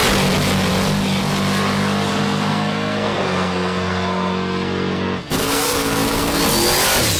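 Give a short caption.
Car engines revving and held at high rpm, the pitch stepping up and down.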